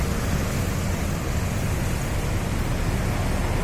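An intercity coach's diesel engine runs low and steady as the bus pulls away, under a constant hiss of street noise.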